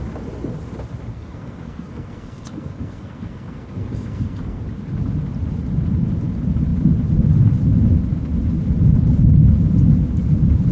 thunder recorded whilst inside my house